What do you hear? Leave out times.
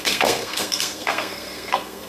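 A knife cutting up a peach by hand over a plastic cutting board, with a handful of short, irregular knocks and clicks of knife and fruit pieces on the board.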